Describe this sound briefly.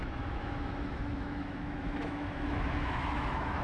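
Wind rumbling on the microphone of a camera riding along on a moving bicycle, with road traffic going by alongside.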